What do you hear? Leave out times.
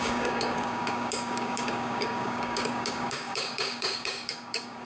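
Brass drift tapped with a hammer against the locknut of a Gorton 9J milling-machine spindle to tighten it down.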